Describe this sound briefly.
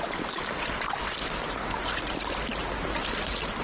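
Sea kayak paddling: paddle blades dipping and pulling through the water, with many small irregular splashes and drips over steady water noise around the hull.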